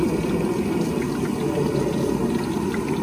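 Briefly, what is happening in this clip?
Pressure-stove burner running steadily with a low roar under a karai of hot oil, with the oil sizzling and crackling around frying shrimp-and-lentil fritters.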